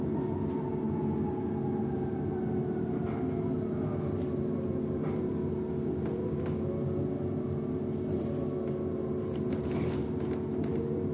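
LiAZ-6274 electric bus heard from inside the cabin while driving: a steady low rumble and hum, with the traction motor's whine falling in pitch over the first half and then rising again as the bus slows and speeds up. A sharp knock comes near the end.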